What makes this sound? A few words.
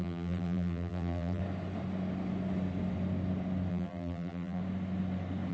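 combine harvester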